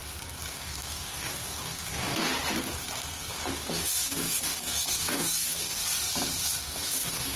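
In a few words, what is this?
frying pan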